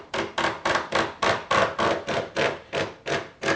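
Knife blade scoring a thin perforated metal sheet along a steel straight edge, in quick repeated scraping strokes about four a second that stop near the end. The sheet is being scored so it can be bent until it snaps.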